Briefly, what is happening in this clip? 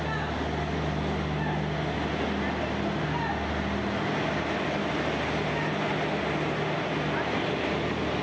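Indian Railways electric locomotive hauling the Garib Rath Express slowly along the platform.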